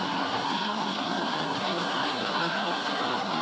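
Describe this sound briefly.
RS-25 liquid-hydrogen/liquid-oxygen rocket engine, a former space shuttle main engine, firing continuously during a long-duration hot-fire test, a steady rushing noise at a constant level.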